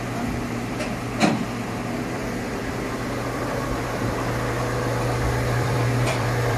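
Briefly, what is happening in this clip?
1997 Haas VF-3 vertical machining center running a program.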